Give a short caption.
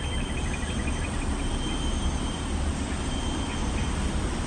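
Steady high-pitched insect buzzing that breaks off and resumes, over a low rumble.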